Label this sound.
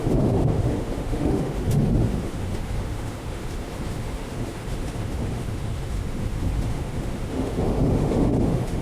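thunderstorm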